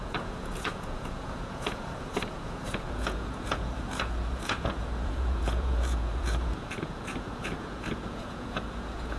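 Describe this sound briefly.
Cleaver chopping shallots and other vegetables on a wooden cutting board.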